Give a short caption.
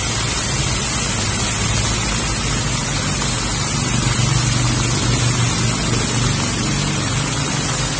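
Heavy rain falling steadily on grass and garden plants, an even hiss of drops.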